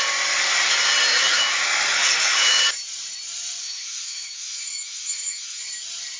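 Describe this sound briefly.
Angle grinder disc gouging a groove 1 to 2 mm deep along a weld seam in steel plate.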